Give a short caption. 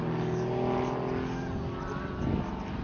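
Two Van's RV-7 light aircraft flying formation aerobatics, their piston engines and propellers droning continuously, the pitch slowly rising and falling as they loop, climb and dive.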